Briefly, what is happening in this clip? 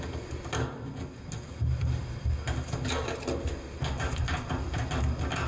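A screwdriver turning a small screw to fasten a ground wire back down.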